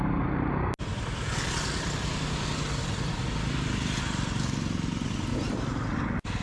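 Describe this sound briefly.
Motorcycle engine running steadily on the move, under a rushing hiss.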